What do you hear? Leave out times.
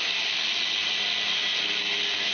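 Electric grinder with an abrasive cut-off wheel cutting through the steel frame rail of a 1987 GMC 7000 truck: a steady high screech of the wheel grinding into the metal, the motor's pitch wavering slightly as the wheel bites.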